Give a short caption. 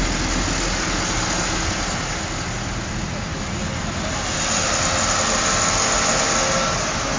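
Farm tractor towing a tractor-pulling weight-transfer sled past at close range: the diesel engine running steadily under the rumble of the heavy sled rolling over the muddy ground.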